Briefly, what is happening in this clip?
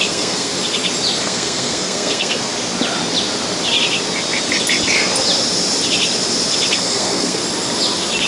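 Insects droning steadily at a high pitch.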